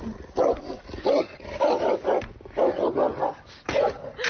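Dogs play-fighting, giving a run of short gruff barks and growls, about two a second.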